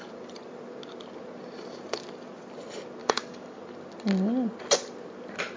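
A person chewing and biting food with a few sharp crunches, and a short hummed "mm" about four seconds in.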